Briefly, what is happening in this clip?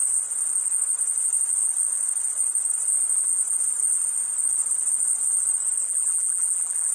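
A dense chorus of night insects: a steady, high-pitched shrill that runs on without a break.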